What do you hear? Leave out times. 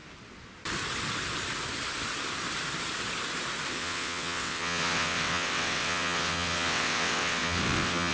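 Outdoor background noise: a steady hiss that jumps in level and tone at each cut between shots.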